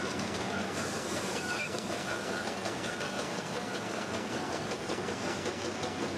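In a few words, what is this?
hydraulic hammer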